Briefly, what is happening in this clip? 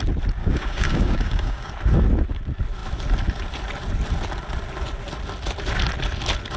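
Wind buffeting the microphone, with rushing road noise from riding.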